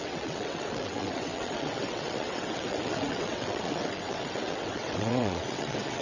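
Shallow rocky stream rushing and splashing steadily over stones. About five seconds in, a short vocal sound from a person rises and falls over it.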